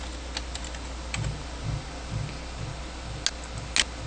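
Computer keyboard being typed on, faint scattered keystrokes over the first second and a half, then three louder sharp clicks near the end, about half a second apart.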